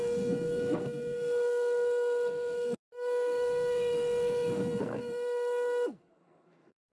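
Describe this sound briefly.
The small electric motor of a miniature DIY tractor's mesh drum fan running with a steady high whine, with a few short rushing swells.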